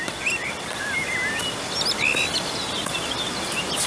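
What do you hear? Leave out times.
Birds chirping and singing in open countryside, with a faint steady high tone underneath.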